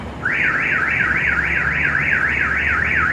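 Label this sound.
car alarm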